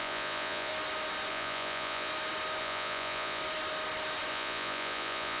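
Waring Margarita Madness blender's motor running steadily at full speed, churning a jarful of frozen fruit: a loud rushing hiss with a steady whine through it.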